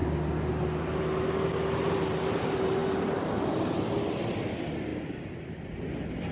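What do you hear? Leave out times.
A convoy of military trucks driving past one after another: engines running and tyres on the road swelling and fading as each truck passes, with a steady whine from a drivetrain.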